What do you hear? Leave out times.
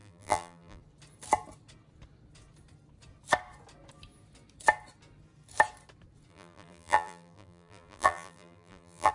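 Knife chopping broccoli into small pieces.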